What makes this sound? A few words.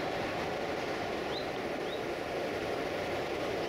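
bird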